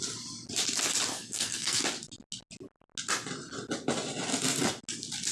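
Scissors cutting into the packing tape on a cardboard shipping box, with tape tearing and plastic crinkling, in two stretches with a short pause between.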